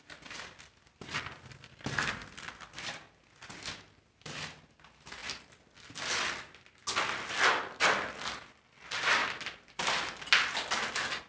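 Footsteps crunching and scuffing on a sand- and grit-covered concrete floor: a dozen or so uneven steps, the last one near the end the loudest.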